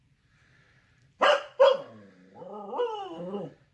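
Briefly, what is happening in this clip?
Siberian husky barking and grumbling in an annoyed warning at another husky that is pestering it to play.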